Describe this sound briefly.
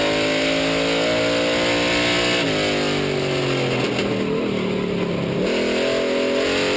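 Street stock race car's engine heard from inside the car at racing speed. Its pitch holds high.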